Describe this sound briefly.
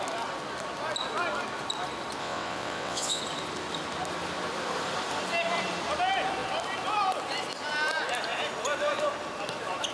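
Players calling out to each other during a five-a-side football game, with the thud of the ball being kicked and bouncing on the hard court every so often.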